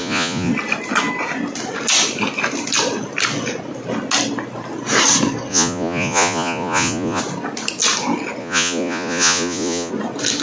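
Wet chewing and lip smacking of someone eating soft vinegar-stewed tuna jaw and vegetables by hand, with irregular sharp mouth clicks and smacks throughout.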